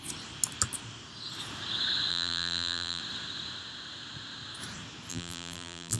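Laptop keyboard and trackpad clicks: three sharp taps near the start and another quick cluster near the end. Between them a soft hiss swells up and fades away over about three seconds.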